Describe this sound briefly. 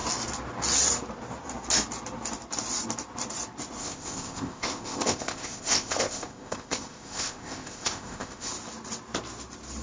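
Young boa constrictor swallowing a small rat: faint, irregular soft clicks and rustling as its jaws work forward over the prey, with a few louder clicks now and then.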